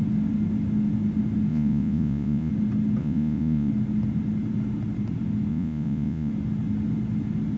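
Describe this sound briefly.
Cabin noise of a Boeing 777-300ER taxiing on its GE90-115B turbofans at idle, heard from inside the cabin: a steady low drone with a constant hum.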